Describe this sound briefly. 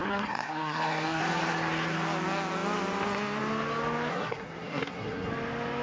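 Rally cars driven hard on a tarmac stage one after another, engines revving with the pitch climbing and dropping through gear changes, and tyres squealing through the corners.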